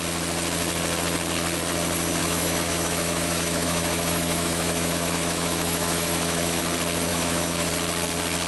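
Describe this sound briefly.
Bell 206 JetRanger helicopter running steadily on the helipad, its single turbine engine and rotor keeping an even, unchanging sound.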